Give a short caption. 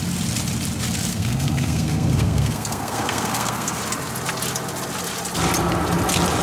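Turkey bacon sizzling and crackling in a frying pan: a steady hiss dotted with small pops.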